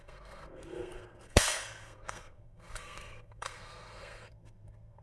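One loud, sharp snap about a second in, as a knife blade cuts through a wire lead on a compact fluorescent bulb's ballast circuit board. Fainter clicks and scrapes of the blade on the board come before and after it.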